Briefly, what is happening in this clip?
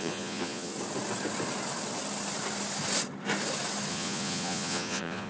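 Oxy-fuel cutting torch hissing steadily as it burns through steel plate.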